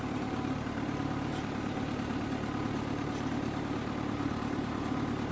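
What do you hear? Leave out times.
Farm tractor engine running steadily at a constant working speed while it drives a mounted boom sprayer.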